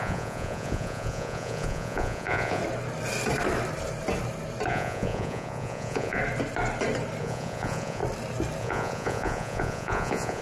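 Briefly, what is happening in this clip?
Wooden spatula stirring diced tomatoes in a stainless steel saucepan, knocking and scraping against the pot in irregular strokes, over a light sizzle of the tomatoes sautéing.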